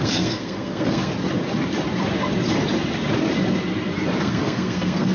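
Airport inter-terminal people-mover train car in motion, heard from inside: a steady rumble with a low hum and a few sharp clicks and knocks.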